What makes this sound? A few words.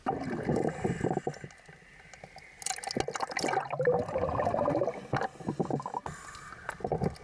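water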